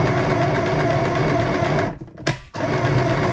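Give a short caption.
Small electric mini sewing machine stitching through fabric with a steady motor hum.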